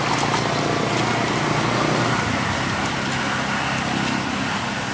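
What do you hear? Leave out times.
Water sloshing and trickling as a person wades through a shallow muddy pond, over a steady hum of distant road traffic.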